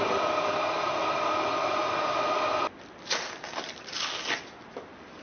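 A steady machine hum over a hiss, with two clear tones, which stops abruptly about two and a half seconds in. Then come two short bursts of rustling as flight-vest straps and fabric are handled.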